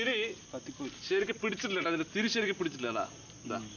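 Crickets making a steady high drone, under louder people's voices talking.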